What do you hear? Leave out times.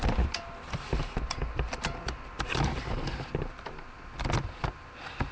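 A run of irregular sharp clicks and knocks, about a dozen.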